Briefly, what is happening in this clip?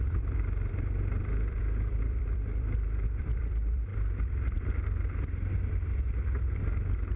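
ATV engine running steadily as the quad rides a muddy trail, a continuous low rumble.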